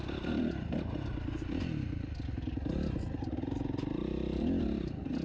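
Four-stroke dirt bike engine running under way, its pitch rising and falling with the throttle, with a rising rev about four and a half seconds in. Stones and gravel clatter under the tyres.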